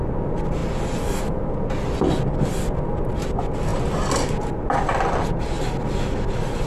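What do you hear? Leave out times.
Steady faint hiss of air drawn through drinking straws as two players suck up mini marshmallows, with a few light taps on glass cups.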